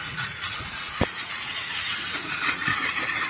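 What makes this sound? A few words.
toy train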